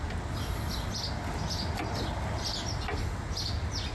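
Birds chirping repeatedly over a steady low rumble, with two sharp clicks about two and three seconds in as the meter socket's insulating jaw block is worked by hand.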